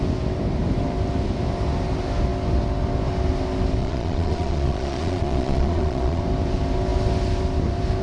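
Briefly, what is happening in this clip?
A motorboat engine running steadily with a constant hum, over a low rumble of wind noise.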